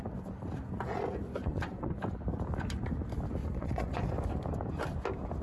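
Scattered light clicks and taps of a hand tool and metal parts as an air-fuel ratio (oxygen) sensor is worked loose, over a steady low background rumble, with one sharper click about five seconds in.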